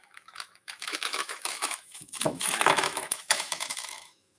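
Rapid crackling rustle of a diamond painting toolkit pouch being opened and its contents pulled out by hand. It builds from about a second in and stops shortly before the end.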